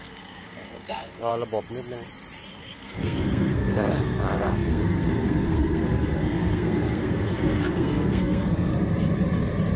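A kerosene-fired forced-air heater lights up about two and a half seconds in. A sudden steady low rush of burner flame and blower fan starts and runs on evenly: the burner has ignited and the heater is running.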